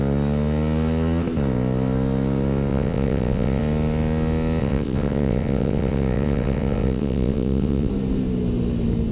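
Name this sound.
motorcycle engine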